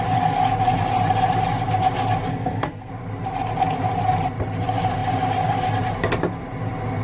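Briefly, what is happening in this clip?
Cut strawberries and sugar being shaken and swirled in a small stainless steel saucepan, a soft gritty rustle in two spells.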